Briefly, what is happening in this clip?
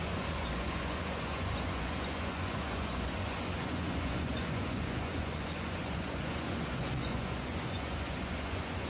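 Passenger train carriages rolling past close by as the train pulls out: a low rumble of wheels on the rails.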